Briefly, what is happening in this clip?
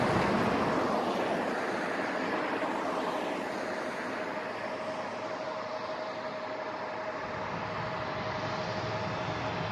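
Jet airliner engines heard across the airfield.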